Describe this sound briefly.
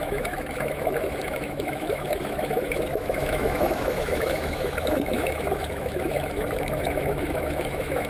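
Fast-moving seawater rushing and bubbling around a submerged camera in a whirlpool current, heard as a steady churning wash full of small crackles.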